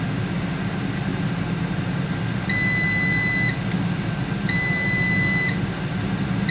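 COSORI Dual Zone air fryer beeping as its warm-up countdown ends: three steady one-second beeps about two seconds apart, starting about three seconds in, signalling the preheat is done. Underneath is the steady hum of an air fryer fan running.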